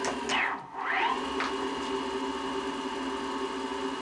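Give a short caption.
Diamond-wheel grinder motor running steadily.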